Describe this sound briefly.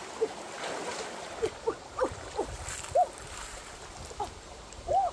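Water sloshing and splashing around a person swimming through a shallow creek pool, with many quick bubbly plinks scattered irregularly.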